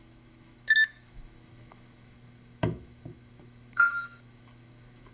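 KT-10 magnetic susceptibility meter beeping through a measurement: a short beep about a second in, a sharp knock near three seconds as the meter is set down on the sample, and a lower beep about four seconds in, signalling each stage of the free-air and sample reading.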